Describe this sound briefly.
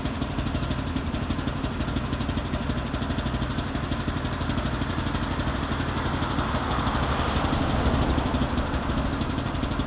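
Maxi-scooter engine idling steadily.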